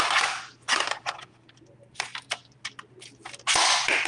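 Hard clicks and knocks of the micro head being slid onto and fitted to a ForenScope forensic imaging tablet, in several short clattery bursts with the loudest clack near the end.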